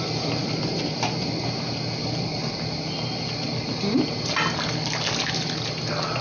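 Chicken broth being poured from a pot into a pan of sliced potatoes, liquid splashing in, with a couple of knocks of the pot against the pan about four seconds in. A steady faint hiss runs underneath.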